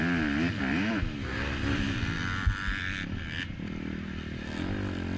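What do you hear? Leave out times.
Honda CRF250R four-stroke single-cylinder motocross engine, heard from a camera mounted on the bike, revving up and falling back over and over as the rider accelerates, shifts and backs off through corners and jumps. A few sharp knocks are heard along the way.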